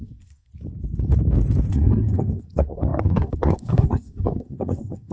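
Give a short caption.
Goats browsing dry scrub close up.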